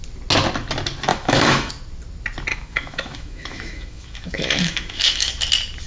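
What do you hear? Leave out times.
Plastic pill bottles being handled and clattering against each other and a plastic tub.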